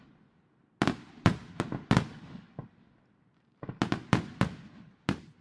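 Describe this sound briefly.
Aerial fireworks shells bursting in quick succession.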